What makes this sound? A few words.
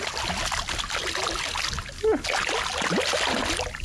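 fish splashing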